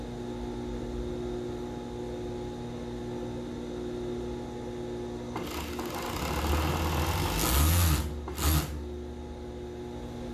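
Siruba industrial overlock machine (serger) humming steadily while idle. About five and a half seconds in, it stitches a seam for roughly three seconds, stops, and then runs again in one short burst.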